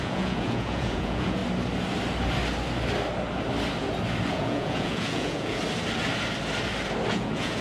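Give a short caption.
Container flatcars of a freight train rolling past close by: a steady rumble of steel wheels on rail with repeated clicks as the wheelsets cross rail joints.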